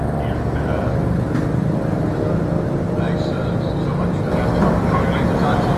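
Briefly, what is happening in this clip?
Race motorcycle engines running in the paddock.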